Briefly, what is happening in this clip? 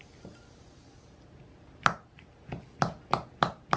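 Metal fork tapping and scraping against a small glass bowl while avocado is mashed.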